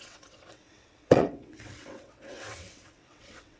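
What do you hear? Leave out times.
A silicone spatula stirring and scraping flour in a plastic mixing bowl, in scratchy strokes.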